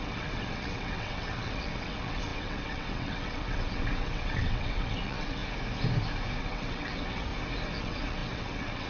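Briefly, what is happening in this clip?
Steady low hum and hiss of room noise.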